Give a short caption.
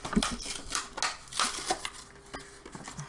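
Cardboard-backed plastic card packaging being torn and peeled open by hand.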